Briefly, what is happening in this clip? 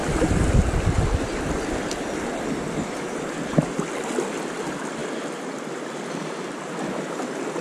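Steady rush of the river's current riffling over a rocky bed around a wading angler.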